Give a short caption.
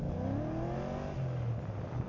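A few clicks.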